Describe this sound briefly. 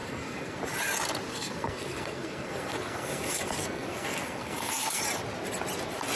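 WPL C24 1/16-scale RC crawler's small brushed motor and gearbox whirring in short bursts of throttle, about six in all, with quieter gaps between them as the truck crawls along.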